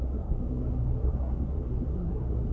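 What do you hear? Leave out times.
Mercedes-Benz Actros 1848 truck heard from inside the cab at motorway cruising speed: the steady low drone of its inline-six diesel engine mixed with tyre and road noise.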